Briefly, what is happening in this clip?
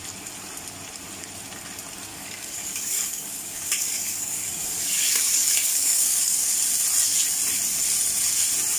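Diced carrot and other chopped vegetables sizzling in oil in a wok, stirred and scraped around with a metal spatula.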